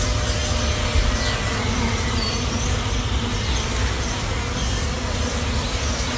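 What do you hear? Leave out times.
Honeybees buzzing faintly and steadily as clusters of them crowd the landing boards of small wooden hive boxes.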